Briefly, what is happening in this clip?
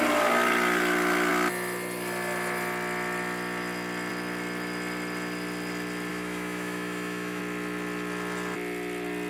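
Espresso machine pump buzzing steadily as it pulls a double shot into two glasses.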